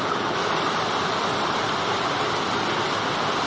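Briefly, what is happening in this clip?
Light rain falling on leafy vegetation: a steady, even hiss.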